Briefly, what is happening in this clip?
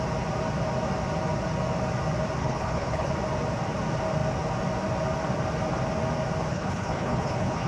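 Distant electric trains on a main line: a 281 series Haruka limited express running by.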